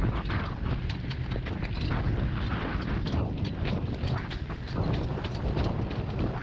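Wind buffeting the microphone of a camera on a moving horse-drawn jog cart, over the steady rumble of the cart rolling on a gravel road, with many small irregular clicks and rattles from the cart and hooves.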